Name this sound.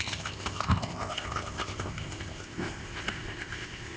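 soda pouring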